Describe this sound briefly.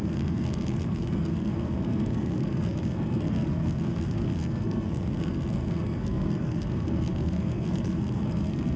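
Steady low rumble inside the cabin of a Boeing 737-800, with the drone of its CFM56-7B jet engines and the rush of air past the fuselage, even and unchanging throughout.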